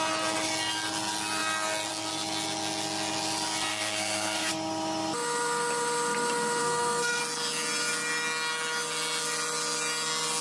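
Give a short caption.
Woodworking planing machines running and cutting pallet boards: a steady machine whine under the hiss of the cutterhead as boards are passed over a jointer.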